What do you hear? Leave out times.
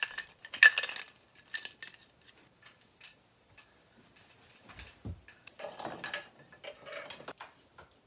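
Plastic skull-shaped string lights clicking and rattling against each other as the tangled string is pulled apart and handled, in irregular clusters of small clicks.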